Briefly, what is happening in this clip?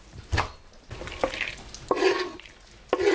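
A utensil clinking and scraping against a bowl in quick, irregular strokes as food is stirred and mixed, some strikes ringing briefly.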